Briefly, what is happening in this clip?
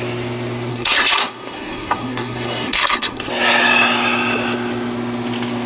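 Knocks and clatter of hard plastic and metal parts being handled while the front control panel of a window air conditioner is taken apart.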